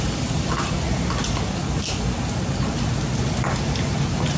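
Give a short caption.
Cane Corso puppy gnawing and mouthing a toy bone: soft chewing with scattered small clicks, over steady low background noise.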